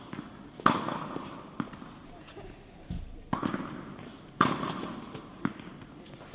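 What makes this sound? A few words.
tennis ball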